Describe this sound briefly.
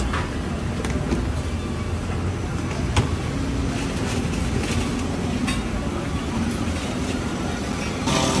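Outdoor street-market ambience: a steady low rumble of road traffic with voices in the background.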